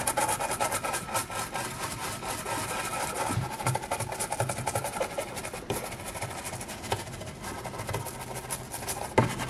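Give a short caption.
A brush scrubbing flux residue off a circuit board: a steady run of fast, scratchy strokes across the board.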